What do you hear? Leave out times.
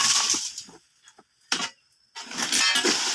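Dry oil palm fronds rustling and crackling in repeated bursts as they are cut from the crown with a long pole sickle and crash down through the leaves, with a few sharp cracks and dull knocks.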